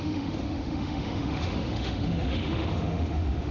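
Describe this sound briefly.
An electric city tram running, heard from inside the car.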